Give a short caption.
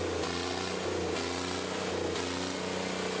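Tractor engine sound revving.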